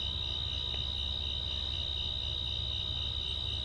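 Crickets trilling in a steady, unbroken high-pitched chorus, with a low steady hum underneath.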